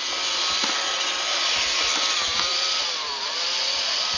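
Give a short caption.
Robot vacuum cleaner running on carpet: a steady motor and brush noise with a faint whine.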